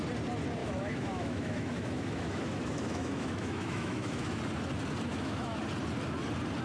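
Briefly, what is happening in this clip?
A field of dirt-track modified race cars running laps, the loud, continuous sound of many engines overlapping, their pitches rising and falling as cars lift and accelerate through the turns.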